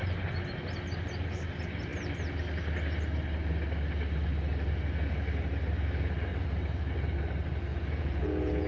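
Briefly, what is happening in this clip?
Distant passenger train running along the far riverbank.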